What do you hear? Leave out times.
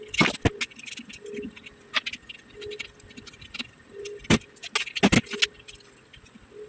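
Metal bed frame being handled during assembly: scattered knocks and clicks of the steel frame and headboard.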